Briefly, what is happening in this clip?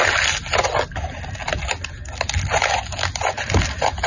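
Aluminium foil crinkling and crackling as hands squeeze and mould it around a small cement casting: an irregular run of dry crackles.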